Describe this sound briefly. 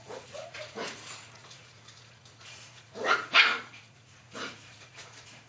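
Four-week-old German Shepherd puppies yipping and barking.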